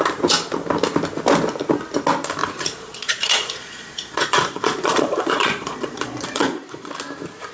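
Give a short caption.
Hard plastic LEGO bricks and modules clattering and clicking as they are handled and set in place: a long run of small knocks, some in quick clusters.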